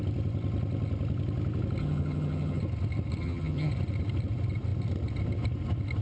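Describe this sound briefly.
Motorcycle engine running steadily at low parade speed, picked up by a camera mounted on the bike itself, with a deep even rumble.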